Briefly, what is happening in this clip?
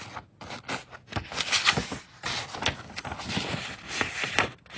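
Sheets of assorted printed paper being leafed through and shuffled by hand: crisp rustles and slides of paper against paper, in short irregular runs with brief pauses.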